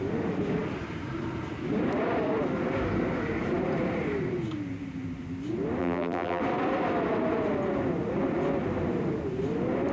Wind in doorway
I used my ipad (gen 6) to record these eerie sounds at the front doorway. You may hear a clock in the background. Enjoy!
Wind, Weather, Windy